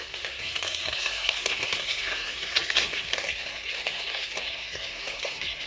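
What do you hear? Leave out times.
Beef short ribs searing in hot cooking oil over high heat in a heavy-bottomed pot.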